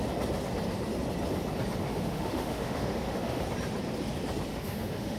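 Freight train wagons rolling past: a steady rumble of steel wheels on the rails, first under high-sided open goods wagons, then under flat stake wagons near the end.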